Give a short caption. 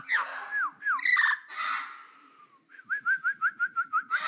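Amazon parrot calling: rising and falling whistled notes mixed with rough squawks.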